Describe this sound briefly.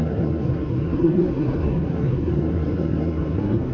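Boeing 737 jet engines running steadily during the climb after take-off, heard from inside the passenger cabin as an even, loud noise heaviest in the low end.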